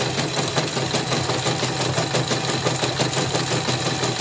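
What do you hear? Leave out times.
CNY portable embroidery machine stitching steadily at speed, a fast even rhythm of needle strokes. It still runs somewhat rough, a roughness the technician traces to the rotary hook, whose bobbin case is notched from needle strikes.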